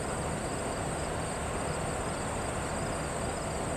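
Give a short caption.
Insects trilling steadily, with a diesel locomotive's engine running underneath.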